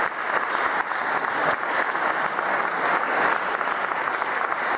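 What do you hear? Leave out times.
A brief hush.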